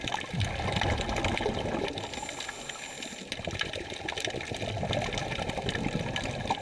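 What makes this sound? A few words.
water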